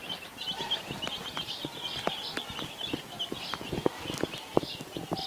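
Domestic chicks peeping over and over in short high cheeps, with a scatter of light taps and clicks.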